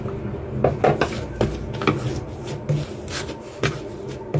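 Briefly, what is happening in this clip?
Hands kneading soft, butter-greased yeast dough on a wooden chopping board: quiet rubbing and soft pats.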